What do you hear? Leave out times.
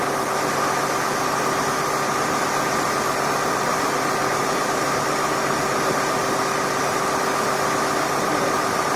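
Steady machine hum: a constant drone with a few held tones over an even hiss.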